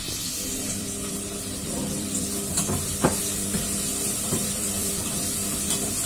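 Shrimp and garlic sizzling in hot oil in a metal pot, stirred with a spatula that clicks sharply against the pot a few times.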